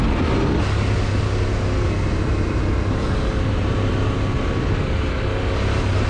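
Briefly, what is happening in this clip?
Yamaha Tenere 700's parallel-twin engine, fitted with an Akrapovic exhaust, revving up under way.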